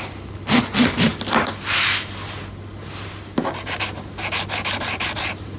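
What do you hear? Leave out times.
Leather wallet parts handled and rubbed by hand: soft rubbing and scratching with scattered light clicks.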